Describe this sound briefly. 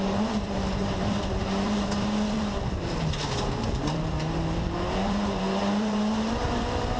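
VW Beetle race car's air-cooled flat-four engine heard from inside the cabin at racing speed, its note climbing and dropping repeatedly as the driver accelerates, shifts and lifts off, with tyre and body noise underneath.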